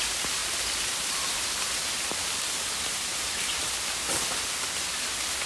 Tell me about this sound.
Light rain in the forest
Light rain in the middle of a "nature walk" in Black River Gorges National Park.